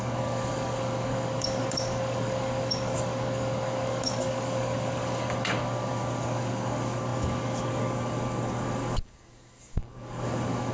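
Steady electrical hum with a few faint clicks and short high-pitched beeps as the ultrasonic welder's keypad controller is set. Near the end come two sharp clicks less than a second apart, with the sound dropping out briefly between them.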